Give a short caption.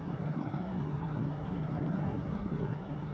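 2013 Triumph America cruiser's 865cc parallel-twin engine running steadily at cruising speed, mixed with wind rush over a helmet-mounted microphone.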